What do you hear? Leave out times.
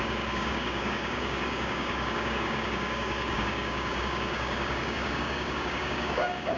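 Diesel engines of a Shantui bulldozer and a bogged dump truck running steadily while the bulldozer pushes the stuck truck from behind.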